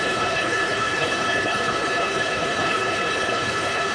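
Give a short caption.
Steady helicopter noise heard from on board, a continuous drone with several high steady whining tones that do not change.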